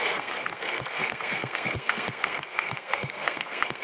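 Audience applauding, with single hand claps standing out from the clapping crowd.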